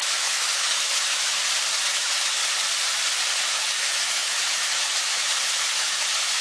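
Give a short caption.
Water splashing steadily down a man-made rock waterfall into a koi pond: an even hiss with little low rumble.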